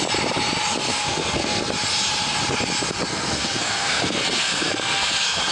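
Boeing 737's twin jet engines running at taxi power as the airliner turns to line up on the runway: a steady jet roar and rush with a high steady whine, and a fluttering, uneven low end.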